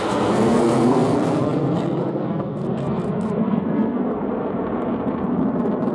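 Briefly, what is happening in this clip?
JF-17 Thunder fighter's single RD-93 turbofan at full afterburner, a loud continuous jet rush.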